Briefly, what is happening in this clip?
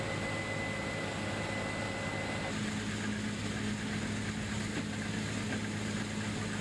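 Case IH 7120 combine with a MacDon draper header running steadily while harvesting soybeans.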